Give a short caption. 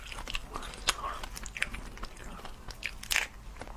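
Cooked crayfish shells cracking and crunching as they are pulled apart by hand, with biting and chewing close to the microphone. Sharp cracks come in irregular clusters throughout.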